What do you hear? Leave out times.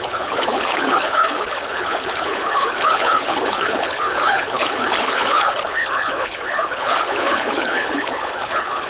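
A flock of waterbirds calling, with many short, overlapping honking calls in a constant chatter.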